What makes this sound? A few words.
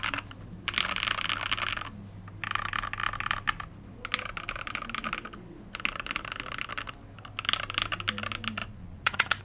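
mechanical keyboard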